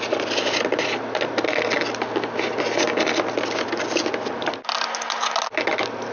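Irregular small clicks, taps and rustles of plastic Littlest Pet Shop toy figures and props being handled and set down on a wooden tabletop.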